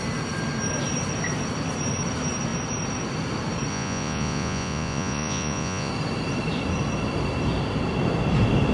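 CTA 5000-series elevated 'L' train standing at the platform with a steady running hum and thin high tones, then pulling out. Its running noise grows louder over the last few seconds as it gathers speed past the platform.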